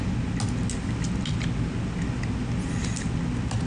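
A few scattered, irregular clicks from a computer keyboard over a low steady hum, as the next lecture slide is brought up.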